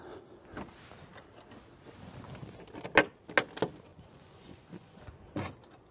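Wooden garden gate being opened: the metal ring latch handle and latch clacking. There is a quick cluster of sharp clacks a little past the middle and another knock near the end.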